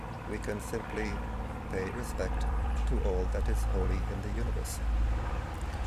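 A person speaking over a low, steady rumble that gets louder about two and a half seconds in.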